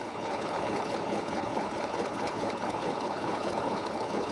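Mini portable 505 electric sewing machine starting up and running at a steady speed, its needle stitching a zigzag-type pattern (pattern 12) through cotton fabric.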